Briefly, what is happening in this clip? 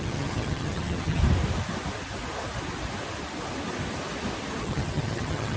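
A large waterfall crashing down a cliff: a steady rushing noise with uneven low rumbles swelling and fading.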